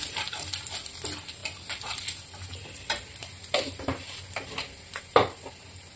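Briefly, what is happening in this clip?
Carom seeds (ajwain) and spices sizzling in hot oil in a kadhai, with a steady hiss. A steel spatula stirs and scrapes against the pan, giving scattered sharp clicks and a few louder knocks.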